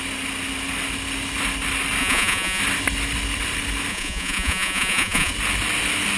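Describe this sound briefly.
Adventure motorcycle's engine running at road speed with heavy wind rush on a bike-mounted camera.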